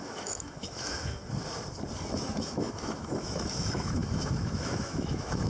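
Wind on the microphone and water moving against a kayak hull: an uneven rushing noise with irregular low thumps.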